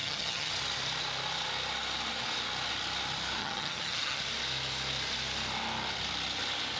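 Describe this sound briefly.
Bosch angle grinder with a toothed paint-stripping (scabbling) wheel held flat on a narrowboat's steel side, running steadily and grinding old paint off down to bare steel, with a steady high whine over the grinding.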